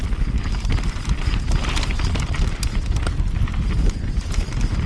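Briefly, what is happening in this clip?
Mountain bike ridden fast down a rough dirt and rock trail, heard from a handlebar-mounted action camera: heavy wind buffeting on the microphone over tyres rumbling and the bike rattling on the bumps.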